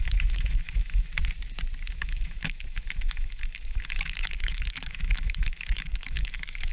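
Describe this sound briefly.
Mountain bike riding on a wet, rough trail, heard from a camera on the bike or rider: a steady low wind rumble on the microphone and frequent sharp clicks and knocks as the bike jolts along.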